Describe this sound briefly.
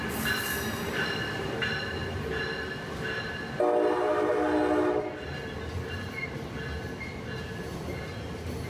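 Amtrak train hauled by a Siemens ACS-64 electric locomotive running past along a station platform, with a steady rumble of wheels on rail.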